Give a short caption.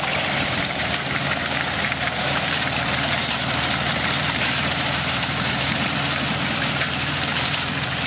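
Farmall tractor engine running steadily while pulling a grain binder, with a light clatter from the binder's working parts over it.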